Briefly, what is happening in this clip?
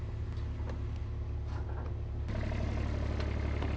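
Diesel utility vehicle's engine running as it drives.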